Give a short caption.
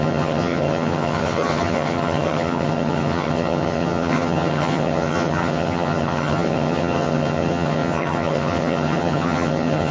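Dogs swimming and wading in a backyard pool: water splashing and sloshing over a steady hum.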